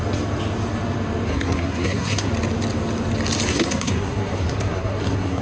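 Steady low hum of a shop's room tone, with a few faint scattered clicks and ticks, a small cluster of them about two to three and a half seconds in.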